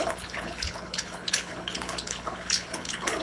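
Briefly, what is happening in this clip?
Several Pembroke Welsh Corgi puppies lapping milk from a shared dish.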